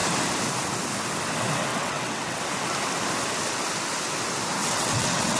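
Sea waves washing onto a shore: a steady rushing surf that swells louder about four and a half seconds in.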